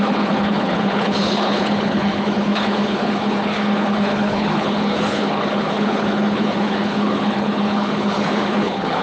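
A steady low hum of shop machinery, then near the end a short burst of welding-arc crackle as the bead on a steel crossmember gusset starts.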